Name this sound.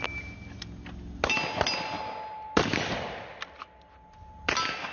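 gunshot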